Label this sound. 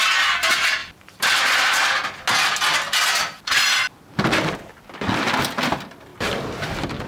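scrap metal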